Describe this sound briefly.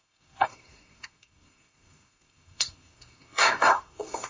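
Hand-crank can opener cutting around the rim of a can of enchilada sauce.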